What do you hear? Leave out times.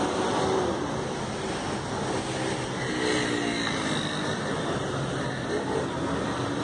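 Dense city street traffic: buses and cars running and idling close by in a jam.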